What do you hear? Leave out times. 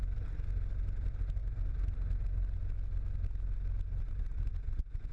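ATV engine running steadily as the quad drives along a dirt trail, heard from a camera mounted on it, with heavy low rumble.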